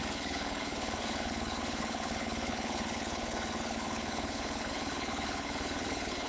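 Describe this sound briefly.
Single-cylinder KAMA diesel engine of a 9 hp power weeder, pull-started by rope on its manual starting wheel: a few clicks from the pull.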